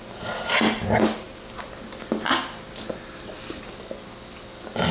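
Golden retriever vocalizing in two quick syllables that come out like 'ma-ma', a trained 'talking' trick, then a shorter sound a little over a second later and another starting near the end.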